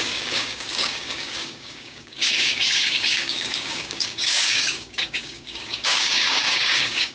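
Clear plastic packaging bag crinkling and rustling as it is handled, in three louder bursts over a fainter rustle.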